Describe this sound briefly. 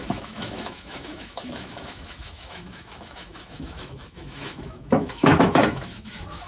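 Short rubbing and squishing noises from a soapy bath sponge being worked in the hands and scrubbed on the skin.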